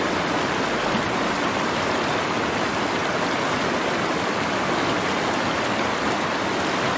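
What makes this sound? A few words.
stream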